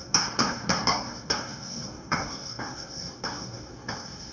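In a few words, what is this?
chalk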